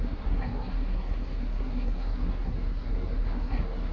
Zuoying, Kaohsiung - Waiting for the train passengers
Outside the high-speed rail station, Sony PCM D50 + Soundman OKM II